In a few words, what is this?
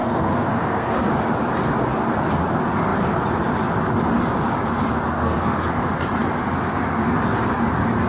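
insects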